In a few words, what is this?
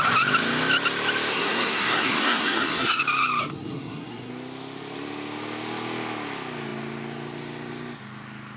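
muscle car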